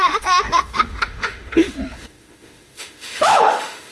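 A woman's high, wavering shrieks and laughter as she reacts to a scare. After a brief lull, there is one sudden, very loud short cry near the end.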